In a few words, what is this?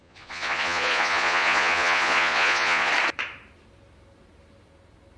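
crowd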